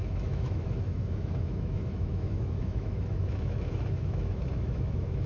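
Flight-deck noise of a jet airliner on its takeoff roll: engines at takeoff thrust and the aircraft rolling fast down the runway, heard from inside the cockpit as a loud, steady noise with a deep rumble.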